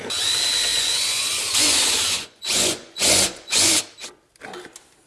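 Handheld power tool running on the dirt bike's exhaust as it is taken apart: one steady run of about two seconds with a thin high whine, then several short blips that tail off.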